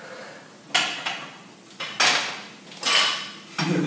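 A barbell loaded with bumper plates being deadlifted from the floor to lockout: three short, sharp sounds about a second apart, each fading away over about half a second.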